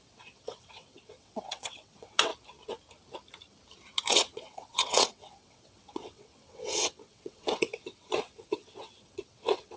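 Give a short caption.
Close-miked chewing of crispy fried chicken: irregular crisp crunches and wet chewing sounds.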